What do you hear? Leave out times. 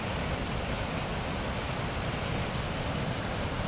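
Waterfall plunging into a rocky pool, a steady loud rushing of falling water.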